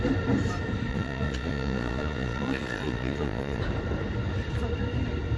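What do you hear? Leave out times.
Keikyu New 1000 series electric train running, heard from inside the driver's cab: a continuous rumble of wheels on rail.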